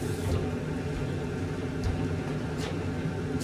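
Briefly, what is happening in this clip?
Steady low hum of a kitchen.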